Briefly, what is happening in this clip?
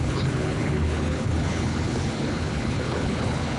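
Steady low rumble of idling vehicle engines, with a faint steady high whine and a few light clicks.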